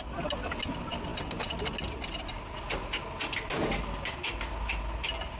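Ratchet wrench clicking in quick, uneven runs as bolts on a truck's front wheel spindle are turned, with occasional sharper metal clinks.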